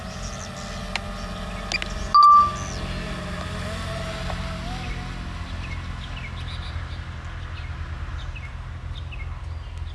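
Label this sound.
drone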